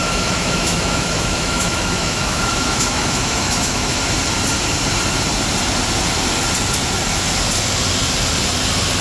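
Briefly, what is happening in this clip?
DMC Unisand K wide belt sanding machine running with wooden boards feeding through on its conveyor: a loud, steady mechanical rumble with a faint, steady whine.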